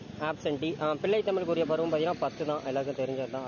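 Speech only: one voice talking steadily in Tamil.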